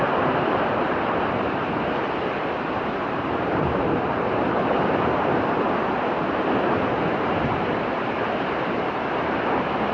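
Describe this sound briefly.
Steady rushing wash of sea surf on a sandy shore, rising and easing gently, with some wind.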